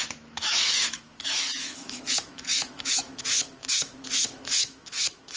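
Small piece of sheet wood rubbed back and forth by hand on a sheet of sandpaper, bevelling its edge. There are three long strokes at first, then shorter, quicker strokes about two and a half a second.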